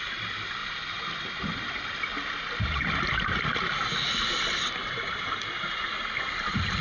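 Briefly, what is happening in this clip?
Scuba regulator exhaust bubbles heard underwater.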